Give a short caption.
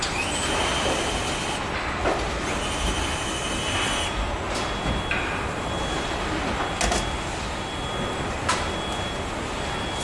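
Car assembly line noise.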